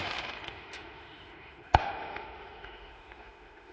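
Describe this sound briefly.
Aerial fireworks display: the fading tail of a shell burst with a dense crackling of stars.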